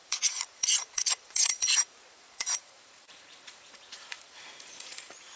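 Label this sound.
campfire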